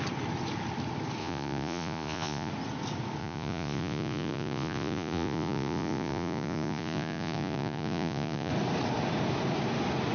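Steady road traffic noise, with motorbike engines running as they pass along the road.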